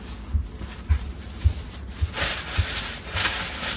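Five soft, low thuds about half a second apart, then rustling of clothes and a plastic shopping bag as they are pushed into a suitcase, starting a little past halfway.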